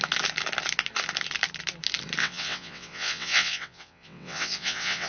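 A foil blind bag crinkling as it is squeezed and turned in the hands to feel for the small figure inside, with a brief pause about three and a half seconds in.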